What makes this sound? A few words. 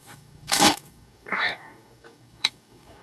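ball launcher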